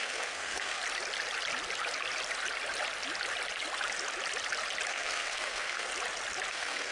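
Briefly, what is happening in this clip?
Steady bubbling and trickling of a home aquarium's aeration: a constant fine fizz of many small air bubbles breaking at the water surface.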